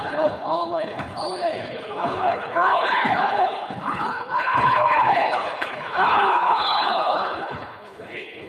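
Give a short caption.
A basketball dribbling and bouncing on a hardwood gym floor.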